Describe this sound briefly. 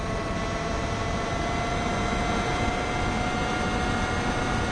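Model plane's motor and propeller heard through the onboard camera, a steady whine over rushing wind noise.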